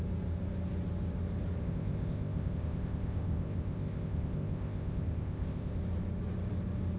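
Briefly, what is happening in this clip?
Parasail tow boat's engine running steadily under way, a low even hum, with wind buffeting the microphone and the rush of the wake.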